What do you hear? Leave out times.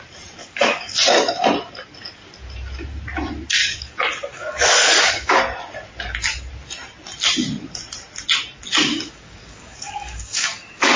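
Close-miked chewing of stir-fried fish and rice: irregular wet mouth clicks and smacks, a few of them sharp and loud.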